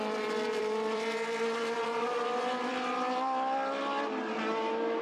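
Engines of 1970s two-seater sports racing cars accelerating along the track, the pitch climbing steadily, dropping at a gear change about four seconds in, then climbing again.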